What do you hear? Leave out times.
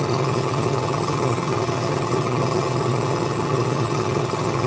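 Film projector running during the reel's transfer: a steady mechanical whirr and clatter with a low hum, unchanging throughout.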